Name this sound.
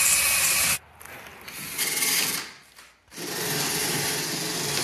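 power tool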